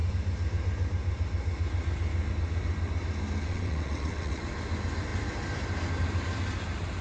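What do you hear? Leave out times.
Street traffic and a CN freight train crossing a bridge overhead.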